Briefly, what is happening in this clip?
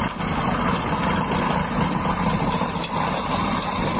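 Farm tractor engine running under load, driving an Elibol PTO-powered stone crusher whose rotor breaks field stones in a steady rattling din, with a few sharp knocks as stones are struck.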